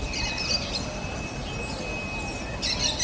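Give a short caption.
Wild birds chirping and calling in a mixed chorus.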